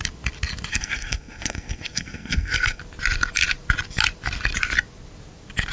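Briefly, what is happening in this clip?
A hairbrush tapped and scratched close to the microphone: many quick, irregular taps, with short bouts of scratchy rustling several times.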